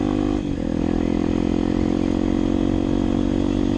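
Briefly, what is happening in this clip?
Motorcycle engine idling steadily.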